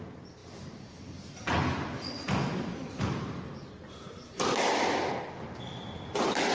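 Squash ball being hit by rackets and striking the court walls, each sharp knock followed by a short echo in the hall. A few softer knocks come in the first three seconds, then louder shots about four and a half seconds in and twice more about a second and a half apart as a rally starts.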